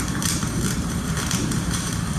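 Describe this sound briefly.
Sporadic soft crackling.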